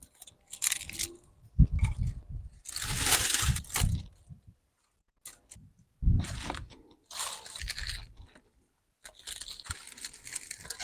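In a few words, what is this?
breaking cane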